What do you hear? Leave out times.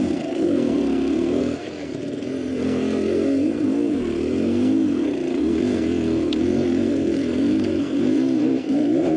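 Beta Xtrainer two-stroke dirt bike engine running under constant throttle changes, its pitch rising and falling as it revs through the trail, with brief let-offs a few times.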